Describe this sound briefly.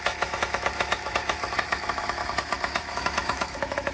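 YD100 two-stroke motorized bicycle engine running with a rapid, even firing rattle.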